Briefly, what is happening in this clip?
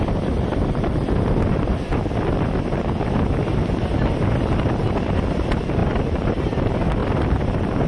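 Loud, steady wind rushing over the microphone on top of the running noise of a moving train.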